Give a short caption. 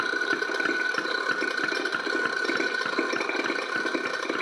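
Piezo contact-microphone discs buzzing and rattling against loudspeaker cones in physical feedback.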